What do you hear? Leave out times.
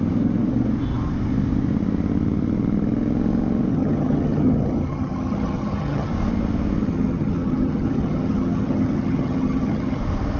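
KTM Duke 390's single-cylinder engine running in low gears at town speeds.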